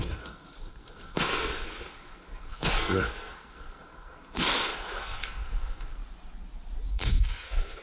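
Shotgun shots at a thrush shoot: five reports a second or two apart, each with a trailing echo. The first two are softer and more drawn out, as from farther off, and the last three are sharper and louder.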